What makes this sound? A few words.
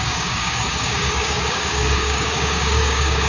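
diesel engine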